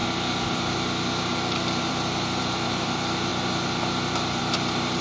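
Steady low mechanical hum, like a motor running, with one faint click about four and a half seconds in.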